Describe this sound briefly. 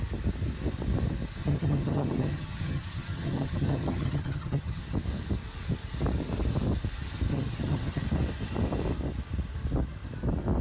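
Vehicles moving slowly in a tow, heard as a continuous low, uneven rumble that surges irregularly.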